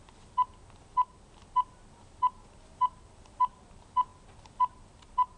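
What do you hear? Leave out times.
Phone keypad beeping as a number is dialled.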